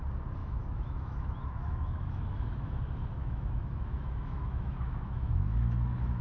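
Steady rumble of city traffic, with a vehicle engine growing louder as it passes near the end and a sharp click just before the end.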